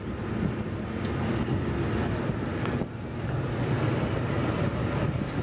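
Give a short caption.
Open-sided tour shuttle tram driving along.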